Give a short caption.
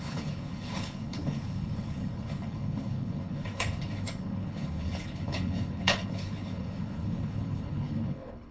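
A plastic DVD case being handled, giving a few short sharp clicks and taps, over a steady low hum.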